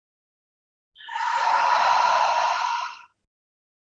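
A person's long audible breath through the mouth, lasting about two seconds and starting about a second in, taken as a slow deep breath during a guided yoga breathing cue.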